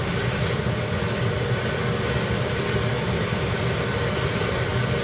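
Steady background noise: an even hiss with a low hum underneath. No distinct handling sounds stand out.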